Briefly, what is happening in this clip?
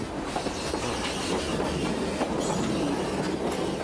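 White Pass & Yukon Route narrow-gauge passenger train running, heard from an open car platform: a steady rumble and rattle of the wheels on the rails.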